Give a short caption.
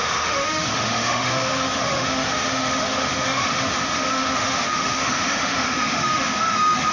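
Sonalika tractor's diesel engine running steadily under load while its rear rotavator churns a flooded paddy field to puddle it, a continuous even drone with a steady whine above it.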